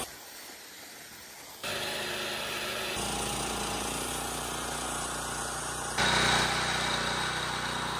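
Engine of cricket pitch-preparation machinery running steadily. The sound changes abruptly several times, about half a second, one and a half, three and six seconds in, as if separate stretches of the work were cut together.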